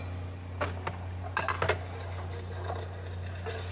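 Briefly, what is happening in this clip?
Light metal clinks and clicks as a chop saw's 45-degree bevel stop bolt is adjusted and the saw head is tilted against the stop.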